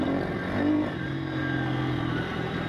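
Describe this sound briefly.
YX 160cc four-stroke single-cylinder pit bike engine running under way, its note rising and falling several times with throttle and gear changes. It is ridden gently on a freshly fitted cylinder head while the head and valves bed in.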